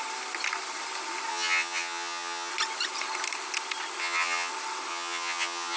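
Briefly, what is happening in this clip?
Fast-forwarded handling sounds of a laptop being reassembled: many small scattered clicks, taps and scrapes of a screwdriver and plastic and metal parts over a steady hum.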